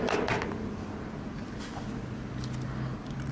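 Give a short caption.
Handling noise of a smartphone unboxing: scattered sharp clicks and knocks of the phone and its cardboard box and paper insert being handled, with light rustling.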